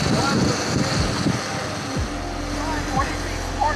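Riding noise from an electric skateboard group ride on a paved path: a continuous rush of wheels rolling and wind on the microphone, with a faint steady high whine from the board motors.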